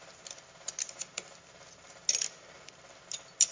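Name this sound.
metal parts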